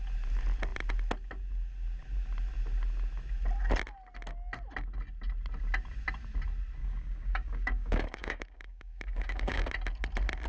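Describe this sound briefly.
A snowplow vehicle's engine running while its steel blade scrapes, clanks and rattles as it pushes snow along a driveway.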